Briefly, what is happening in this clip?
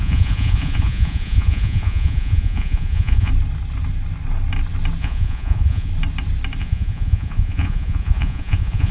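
Wind rushing over a wing-mounted camera on a hang glider in flight.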